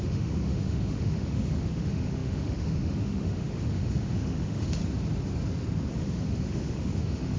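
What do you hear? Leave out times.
Steady low rumble of an Airbus A380 in flight, engine and airflow noise heard inside the passenger cabin, with a few brief clicks.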